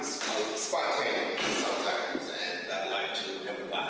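A man talking in a large, echoing room.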